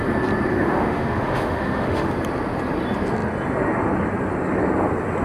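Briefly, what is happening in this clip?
Jet engines of a Nepal Airlines Airbus A330 climbing out after takeoff.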